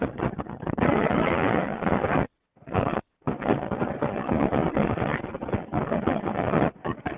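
Sound of a played recording from a crashed Tesla's fire scene: a loud, rough noise with sudden pops and bangs, dropping out briefly a few times.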